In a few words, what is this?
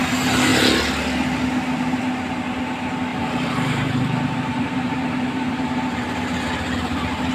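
excavator engine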